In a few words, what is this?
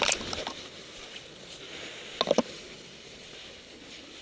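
wind and gear handling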